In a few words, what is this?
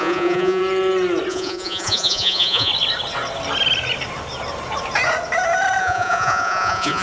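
chicken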